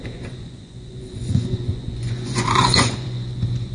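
Soft paper rustle as a page of a spiral-bound paper journal is turned, about two and a half seconds in; otherwise near silence.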